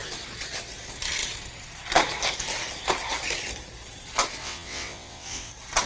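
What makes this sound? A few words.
toy car track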